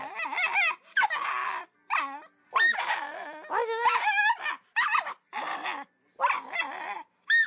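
Pit bull puppy 'arguing' back: a run of about ten short, yappy barks and whiny grumbles, each bending up and down in pitch.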